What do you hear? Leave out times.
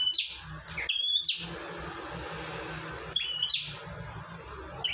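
Prenjak tamu, a small tailorbird, singing: loud, sharp chirps repeated in quick runs of three to five, with short pauses between the runs.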